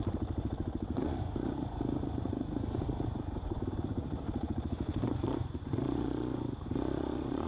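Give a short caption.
Dirt bike engine revving up and down as it rides a rough trail, with clattering knocks from the bike bouncing over bumps.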